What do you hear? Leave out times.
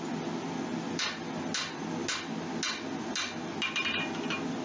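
Hand hammer striking a red-hot steel tomahawk blade on an anvil, drawing it out to a taper with the hammer face.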